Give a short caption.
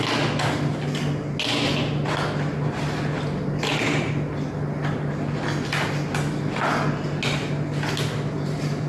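Small plastic toy cars and figures being picked up and set down on a tabletop: irregular light clacks and knocks.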